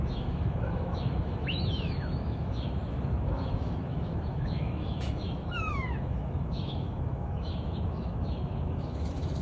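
European starling singing: a string of short high notes with long slurred whistles that glide down about one and a half seconds in and again around five and a half seconds in. A steady low rumble runs underneath.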